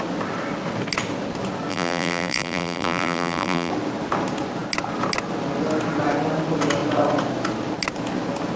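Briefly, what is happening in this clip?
Computer mouse clicking.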